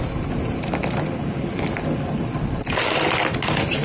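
Frozen cauliflower florets rustling and clattering as they are handled in a plastic bowl, with a burst of crackly rustling near the end over a faint steady hiss.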